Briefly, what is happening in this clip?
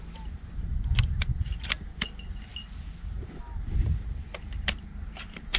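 Dry reed stems rustling and clicking against the camera as it moves through a reed bed, with low wind rumble on the microphone that rises and falls.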